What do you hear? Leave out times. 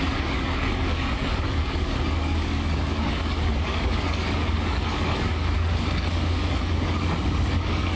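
Isuzu Erga Mio city bus's rear-mounted four-cylinder turbodiesel (Nankai Bus 789, 2KG-LV290N3) idling steadily while the bus stands still, a loud low rumble.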